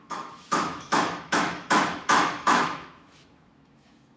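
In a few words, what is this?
metal knocking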